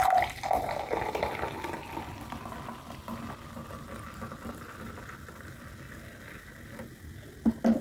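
Fanta poured into a glass: a splash as the pour starts, then the soda fizzing, the hiss slowly fading over several seconds. Two short knocks near the end.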